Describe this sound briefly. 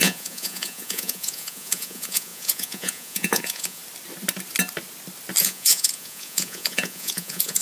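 Small screwdriver working the screws that hold a small DC motor to its bracket, with scattered faint clicks and light metallic ticks as tool, screws and parts are handled.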